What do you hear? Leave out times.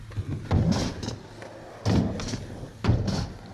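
Skateboard on concrete: wheels rolling with repeated sharp clacks of tail pops and landings, broken by abrupt cuts between takes.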